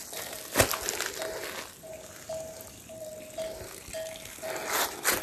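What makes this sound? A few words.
crunching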